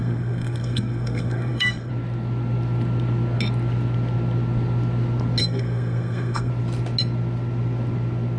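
Metal fork clinking and scraping against a ceramic plate while cutting meatballs: a handful of sharp clinks, the loudest about one and a half seconds in with a short ring, over a steady low hum.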